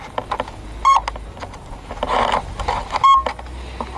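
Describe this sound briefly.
Electric RC plane's ESC sounding its beep tones through the brushless motor as the 3S LiPo battery is connected. A quick run of startup tones comes first.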